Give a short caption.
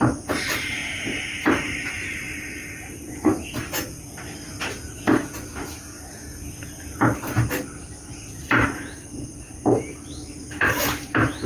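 Kitchen knife chopping vegetables on a wooden cutting board.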